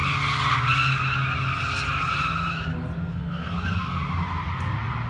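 Tyres of a drifting truck squealing in two long slides, the first fading out about two and a half seconds in and the second starting just under a second later, over the steady low sound of its engine.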